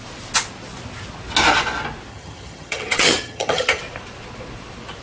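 Kitchen clatter of pans and utensils being handled at the stove: a few scattered knocks and clinks, the loudest about three seconds in.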